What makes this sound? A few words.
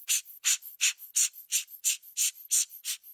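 watch dial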